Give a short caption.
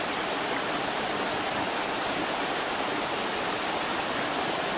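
Water of a tall multi-tiered waterfall rushing steadily over rock.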